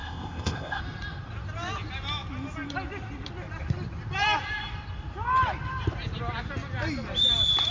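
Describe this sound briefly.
Football being played on a turf pitch: players shouting to one another across the field, with a few sharp thuds of the ball being kicked.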